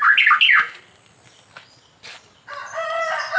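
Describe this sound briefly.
White-rumped shama singing in bursts of whistled notes.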